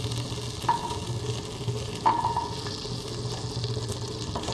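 Butter sizzling in the base of a metal pressure cooker as garlic cloves are dropped in, two of them landing with a short metallic clink about one and two seconds in.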